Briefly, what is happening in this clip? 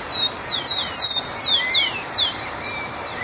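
Songbirds singing.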